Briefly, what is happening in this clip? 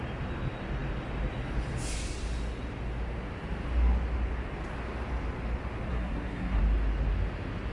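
City street traffic: the low, steady running of buses and cars.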